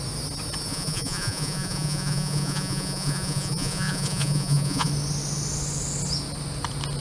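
Steady high-pitched drone of insects in the garden, with a low steady hum beneath it and scattered light clicks.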